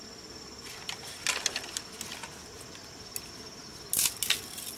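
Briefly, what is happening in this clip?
Steady high-pitched insect trilling, crickets or similar.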